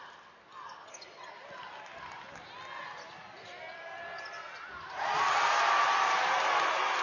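Basketball game sound in an arena: a ball bouncing and sneakers squeaking on the court under crowd chatter. About five and a half seconds in, the crowd breaks into loud cheering that carries on.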